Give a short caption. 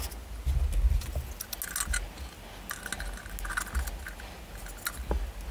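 Stiff leather helmet liner being handled and fitted into the metal headband ring.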